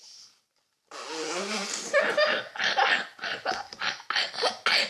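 A brief spray-bottle hiss, then boys laughing hard in quick repeated bursts.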